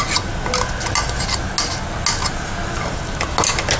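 Spoon stirring a thick yogurt-spice masala into mutton haleem in a pot, clinking and scraping against the pot and bowl in irregular taps, the loudest about three and a half seconds in.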